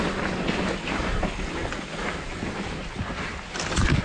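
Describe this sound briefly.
Mountain bike riding a dirt singletrack.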